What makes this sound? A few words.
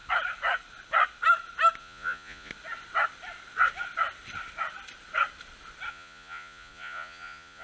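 dog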